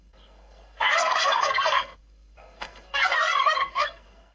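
A turkey tom gobbling: two gobbles, each about a second long, one about a second in and one about three seconds in, with short calls between and after them.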